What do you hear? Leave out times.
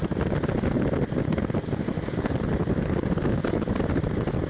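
Motorcycle riding at road speed: steady wind rush over the mounted camera's microphone mixed with the motorcycle's engine running.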